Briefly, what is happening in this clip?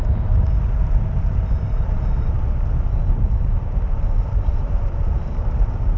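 Wind from the hang glider's airspeed buffeting the microphone of a camera mounted on the glider's wing: a steady, heavy, low rumble of wind noise.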